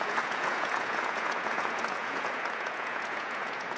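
A large congregation applauding, dense clapping that slowly fades toward the end.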